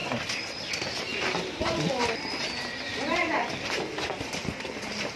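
Friesian dairy cow stepping on the hard yard floor: a few scattered hoof knocks, with faint voices in the background.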